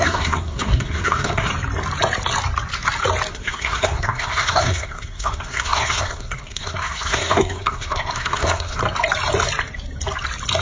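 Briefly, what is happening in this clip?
Water splashing and pouring in a sink as hands scoop it over a baby monkey being bathed.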